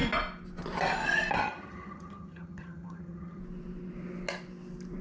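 Ceramic tableware clinking and knocking: a sauce jug set down on its saucer at the start, a cluster of ringing clinks about a second in, and a single sharp clink near the end.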